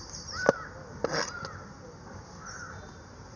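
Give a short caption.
Serrated knife cutting into a raw sweet potato and knocking on a wooden chopping board: a few sharp knocks.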